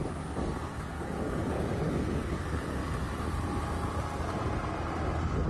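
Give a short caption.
Motorcycle riding along a road, its engine and road noise heard from the pillion seat, with wind buffeting the microphone.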